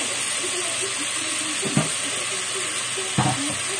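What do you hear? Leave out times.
Shrimp curry masala frying in a pot with a steady sizzling hiss.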